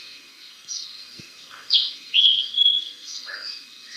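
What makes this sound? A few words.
magpie robin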